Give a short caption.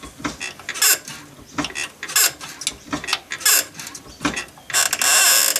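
Clutch hydraulics being bled: a run of clicks and creaks as the clutch pedal is pumped.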